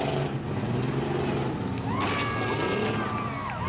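Demolition derby cars' engines running and revving over a rough engine drone, with a sharp bang about two seconds in followed by a high, steady squeal.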